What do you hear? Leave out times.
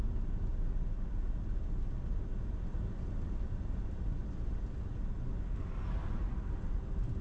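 Inside an MMI Urby LE CNG city bus on the move, its Iveco 3.0-litre CNG engine and Hi-Matic automatic drivetrain running under a steady rush of air noise from an open vent.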